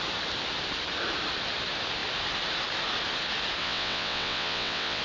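Waterfall rushing: a steady, even rush of falling water.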